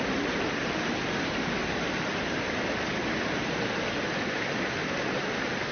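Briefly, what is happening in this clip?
Shallow stream flowing steadily over rocks and stepping stones, an even, unbroken water noise.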